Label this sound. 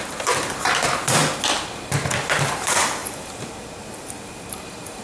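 laptop screen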